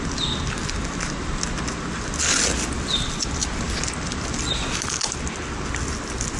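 Hands strapping a bag battery onto an e-bike frame: a short rasp of hook-and-loop (Velcro) strap being pulled about two seconds in, then a few sharp clicks and taps around four and a half seconds in, the loudest sounds. Faint high chirps come now and then.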